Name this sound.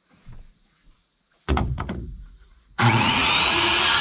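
circular saw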